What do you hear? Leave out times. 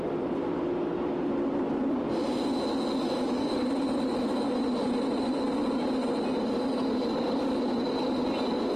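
Lisbon Metro ML90 subway train heard from inside the car as it runs through the tunnel: a loud, steady rumble of wheels on rail.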